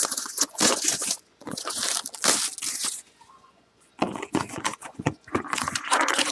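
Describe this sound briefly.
Plastic wrap crinkling and tearing as it is stripped off a 2012 Panini Prizm Baseball hobby box.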